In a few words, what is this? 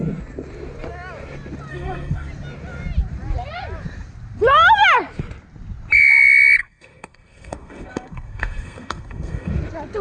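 whistle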